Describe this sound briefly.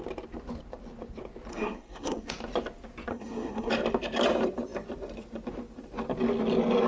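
Circuit board and front panel of a Marantz PMD-602a preamp being worked out of its cast aluminium case by hand: scraping and rubbing, broken by several sharp clicks and knocks.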